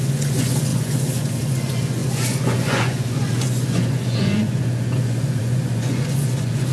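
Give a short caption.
Off-road vehicle engine idling steadily as a low hum.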